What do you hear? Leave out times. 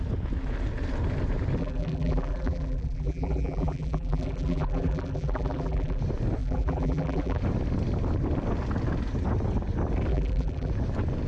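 Wind rushing over the microphone with a steady rumble and rattle of tyres and bike while riding a mountain bike down a trail.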